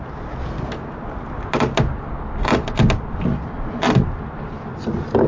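Half a dozen sharp, irregular knocks and creaks from hands-on work on a boat's fibreglass-covered wooden cross-beam.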